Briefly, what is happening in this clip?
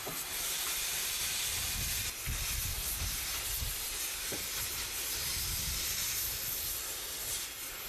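Gas cutting torches hissing steadily as scrap cutters cut up a steam locomotive's steelwork, with an irregular low rumble underneath.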